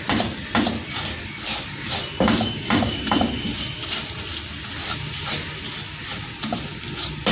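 Silicone spatula stirring and scraping khoya and sugar around a nonstick frying pan, with soft irregular knocks and taps against the pan.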